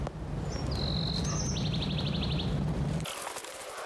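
A small bird chirping high: a couple of short notes about a second in, then a quick trill of about ten notes, over a steady low outdoor rumble.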